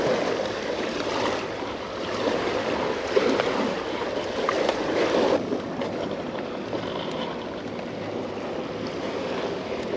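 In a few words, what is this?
kayak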